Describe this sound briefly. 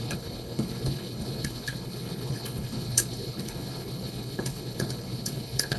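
Lock pick and tension tool working the pins of a Mul-T-Lock Interactive cylinder: light, sharp metal clicks at irregular intervals as the pins are lifted and set, over a steady low hum.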